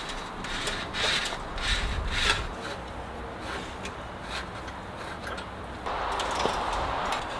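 Electrical wire being handled and pulled along a vehicle underside: scattered rustles and clicks, then a longer scraping rub about six seconds in.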